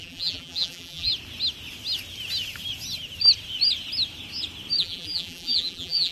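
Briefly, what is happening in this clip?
A flock of young chicks peeping.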